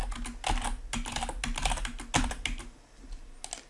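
Computer keyboard typing in quick runs of keystrokes, thinning out after about two and a half seconds, with a couple of separate clicks near the end.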